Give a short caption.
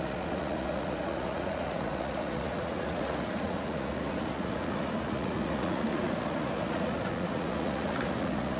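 JCB backhoe loader's diesel engine running steadily while the backhoe arm digs soil.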